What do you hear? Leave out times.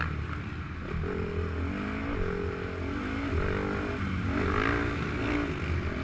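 450-class production ATV's single-cylinder four-stroke engine revving up and down with the throttle as it races over a dirt track, heard onboard with wind noise on the microphone. Occasional sharp thumps break in.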